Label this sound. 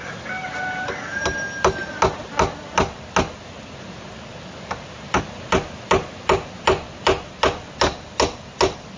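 hammer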